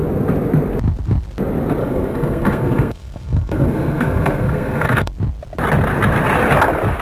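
Skateboard wheels rolling on concrete with sharp clicks of the board popping and hitting, in short stretches broken by brief gaps. It is loudest near the end.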